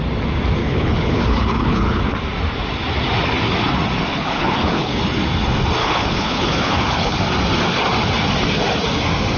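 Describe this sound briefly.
Boeing 737-800 airliner's CFM56 jet engines on final approach with gear down, a steady rushing engine noise.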